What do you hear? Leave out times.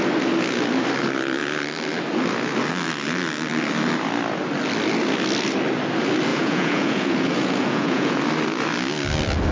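Several 450-class supercross motorcycles racing, their engines running together as a steady drone whose pitch rises and falls with the throttle.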